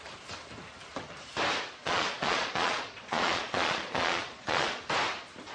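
A rapid volley of stormtrooper blaster shots, about a dozen sharp noisy cracks at roughly two a second.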